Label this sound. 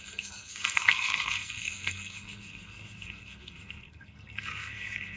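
pouring water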